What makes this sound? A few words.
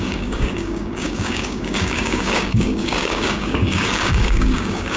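plastic mailer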